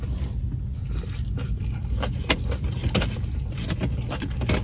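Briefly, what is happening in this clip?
Eating sounds inside a parked car: chewing and bites, with scattered clicks and crinkles as food and containers are handled, over a steady low hum.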